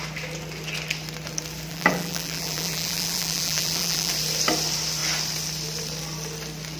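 Butter sizzling and foaming on a hot flat tawa as sandwiches toast, the sizzle swelling through the middle, with a few light taps of a spatula against the pan.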